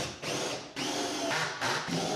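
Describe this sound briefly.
Cordless drill driving screws through OSB sheathing into a 2x4 frame.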